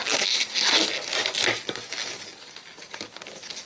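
Inflated latex modelling balloon rubbing and stretching under the fingers as its two ends are tied together, busiest in the first couple of seconds, then fainter.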